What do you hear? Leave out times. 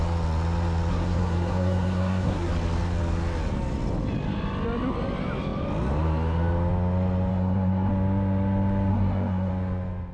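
Tomos A3 moped's small two-stroke single-cylinder engine running under way.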